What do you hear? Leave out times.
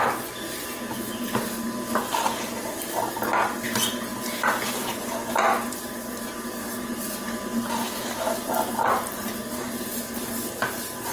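A metal utensil stirring stiff bread dough in a glass bowl.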